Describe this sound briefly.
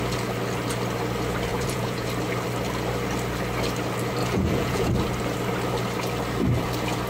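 Aquarium's steady mains hum with water trickling, the sound of a running tank filter.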